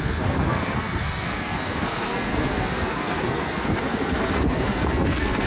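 Rough sea surf washing over a flat rock shelf at the shoreline, with strong wind buffeting the microphone in low rumbling gusts.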